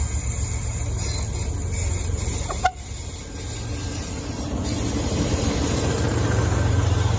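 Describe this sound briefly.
KTMB Class 26 diesel locomotive running as it approaches and passes close by, hauling a freight train.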